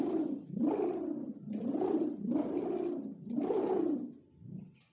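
A sendaren (kite hummer) with a gift-ribbon reed stretched on a long bow is swung through the air by hand. It gives its humming 'ngukuk' sound about once a second, each hum rising and then falling in pitch. A weaker last hum comes near the end, then it stops.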